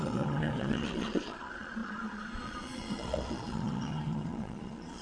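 A diver breathing underwater: bursts of exhaled air bubbling and gurgling past the microphone every second or so, with a hiss of inhaled air near the end.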